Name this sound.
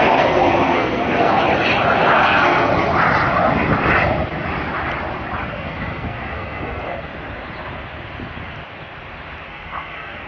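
airplane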